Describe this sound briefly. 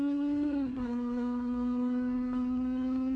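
Sport motorcycle engine pulling hard under acceleration.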